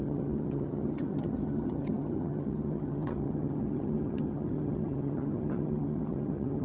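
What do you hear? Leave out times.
Airbus A380 passenger-cabin noise during descent: a dense, steady low rumble of engines and airflow with a faint steady hum.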